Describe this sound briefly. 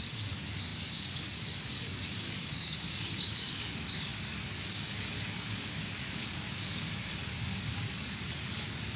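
Steady outdoor background noise: a high hiss and a low rumble.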